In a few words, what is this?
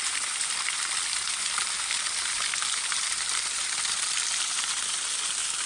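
running water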